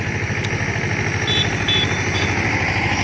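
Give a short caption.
A motorcycle engine running steadily.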